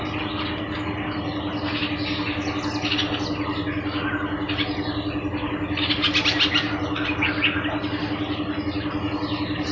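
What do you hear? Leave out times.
Birds chirping in the background.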